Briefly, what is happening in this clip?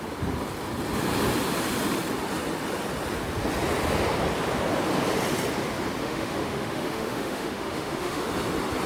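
Ocean surf breaking and washing over rocks along a rocky shore.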